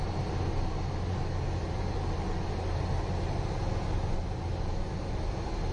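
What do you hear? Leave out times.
Truck driving along a rough dirt track, heard from inside the cab: the engine gives a steady low drone that holds even throughout.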